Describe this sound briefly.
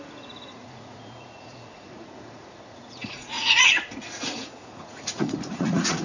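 Two domestic cats fighting.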